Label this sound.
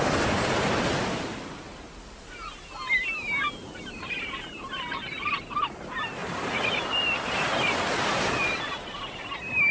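ocean waves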